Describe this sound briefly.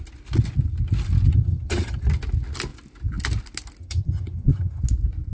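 Dry sticks and branches being snapped and broken by hand for firewood: many sharp cracks and crunches at irregular intervals.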